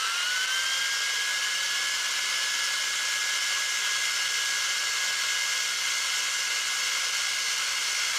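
Electric drill motor running at full speed with a steady high whine, which rises as it spins up over the first second, turning a chucked .223 brass case against a hand-held drill bit to bore out its flash hole.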